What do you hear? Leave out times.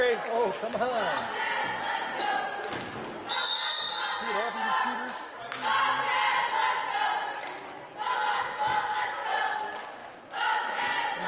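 A basketball bouncing on a hardwood gym floor during play, with short high squeaks.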